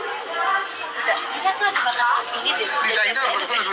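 Only speech: people chatting, voices overlapping.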